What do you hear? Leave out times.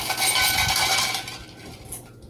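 A few sharp clicks as the plastic cap of a small water-enhancer squeeze bottle is closed.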